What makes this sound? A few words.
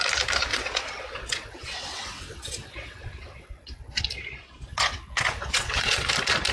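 screwdriver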